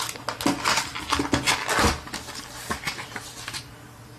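Cardboard retail box being handled and opened: a run of scrapes, taps and crinkles of the cardboard, with a few sharper clicks in the first two seconds, dying away near the end.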